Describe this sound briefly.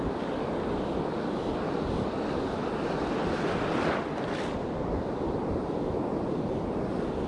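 Ocean surf breaking and washing up the beach in a steady wash of noise, with wind buffeting the microphone.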